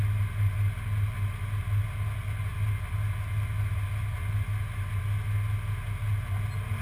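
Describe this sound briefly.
1994 Ford Bronco engine running steadily, heard from under the chassis while the truck drives off-road over sand, with scattered clicks and knocks.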